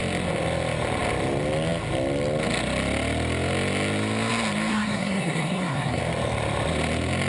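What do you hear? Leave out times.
Onboard sound of a supermoto motorcycle engine under race conditions: the revs climb hard through the gears and drop away on the brakes for each corner, over and over.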